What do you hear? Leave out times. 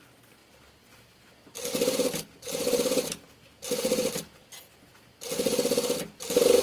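Sewing machine stitching in about twenty short bursts, stopping and starting as the fabric is turned around a curved seam of a round bag.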